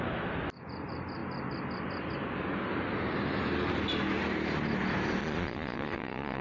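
Steady road-vehicle and traffic noise with a low engine hum, broken by a sudden cut about a second in.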